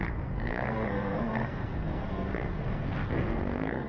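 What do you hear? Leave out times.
Yamaha YZ125 two-stroke single-cylinder motocross engine revving hard and rising and falling in pitch again and again as the rider accelerates, shifts and rolls off over the jumps, with a few sharp brief breaks between pulls.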